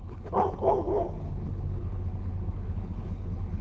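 A large dog barking three times in quick succession about half a second in, over the steady low hum of the pickup truck's engine.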